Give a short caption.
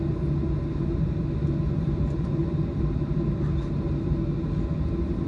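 Boeing 737-800 cabin noise while taxiing: the CFM56-7B engines at idle with the tyres rolling, a steady rumble with a few held hums.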